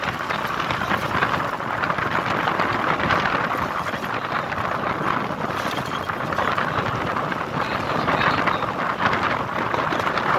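Steady noise of a car driving across sand, heard from the car itself, with wind rushing over the microphone.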